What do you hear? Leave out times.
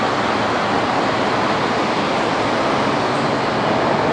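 Boeing 777-200LR's GE90 jet engines running at low taxi power: a steady, even rushing drone.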